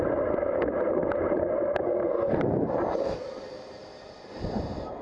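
Mountain bike rolling fast downhill over grass: a loud, steady hum from the knobby tyres, with rattling and sharp clicks. About three seconds in it drops to a quieter, high hiss as the bike slows on a gravel track.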